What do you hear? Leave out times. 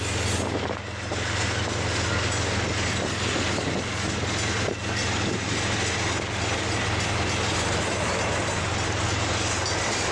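Double-stack intermodal freight cars of a CN train rolling past at close range, their steel wheels on the rails making a steady rumble.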